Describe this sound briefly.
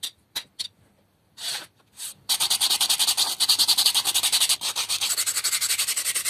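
Blade strokes scraping through a thin wooden sheet, short and scattered, with small clicks as the wood is handled.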